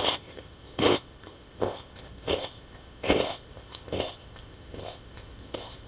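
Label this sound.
chip chewing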